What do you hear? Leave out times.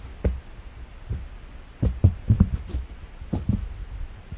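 Irregular soft thumps and knocks.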